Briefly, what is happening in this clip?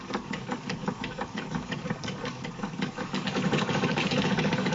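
Wilesco toy steam engine running, driving a model grinding wheel and circular saw through thin drive belts.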